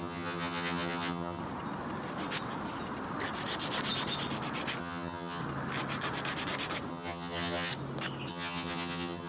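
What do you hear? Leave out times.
A manual nail file rasping back and forth across a dog's black toenail, in runs of quick, even strokes with short pauses between them.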